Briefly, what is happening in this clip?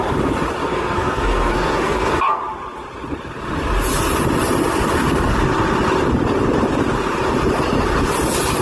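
Chicago fire engine's motor running as the rig pulls out.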